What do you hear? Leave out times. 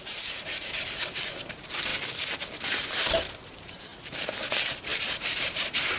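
Crumpled paper towel rubbed hard back and forth over a steel hatchet head, a dry scrubbing hiss in long stretches.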